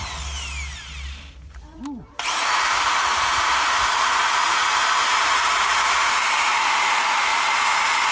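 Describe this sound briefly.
Bosch GSB 20-2 RE impact drill running free at speed after its carbon brushes were replaced with brushes cut down from a washing machine motor.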